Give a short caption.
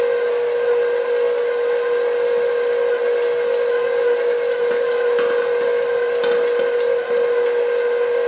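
Electric stand mixer running steadily at medium-low speed, its flat beater turning cake batter: a constant motor whine, with a few faint taps.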